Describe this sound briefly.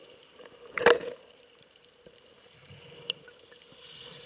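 Shallow sea water heard through an underwater camera.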